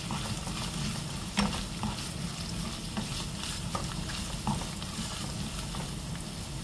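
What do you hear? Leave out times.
Shredded cooked chicken, chopped prawns and spring onion sizzling in hot oil in a frying pan, with occasional sharp clicks and scrapes of a spatula stirring against the pan.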